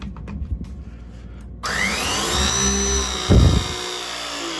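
Milwaukee M18 Force Logic press tool running through a press cycle, crimping a 3/4-inch Viega MegaPress G fitting onto black steel pipe. The motor starts about one and a half seconds in with a whine that rises in pitch and then holds, and it stops right at the end.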